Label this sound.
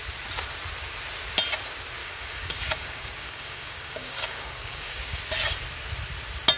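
spatula stirring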